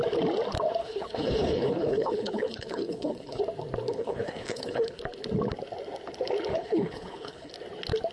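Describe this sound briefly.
Water heard underwater through an action camera's waterproof housing.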